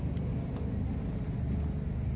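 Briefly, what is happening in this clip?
Steady low rumble with a faint steady hum above it.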